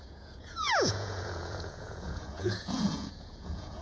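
A quick whistle-like glide about a second in, falling steeply from high to low in pitch, over a faint low hum.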